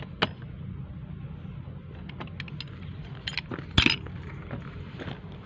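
Sharp clicks and clinks of a hand tool against plastic and metal pipe fittings as a water meter connection is worked by hand. They come singly and in small clusters, the loudest a little after three and a half seconds in, over a steady low hum.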